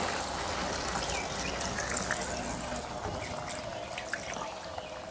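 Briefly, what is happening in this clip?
Coconut milk being poured into a wok of sautéed spices and beef for rendang: a continuous pouring, trickling sound.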